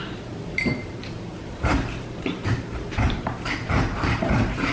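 Close-miked eating sounds: irregular chewing and wet mouth noises over a rotisserie chicken wing, with one short clink about a second in.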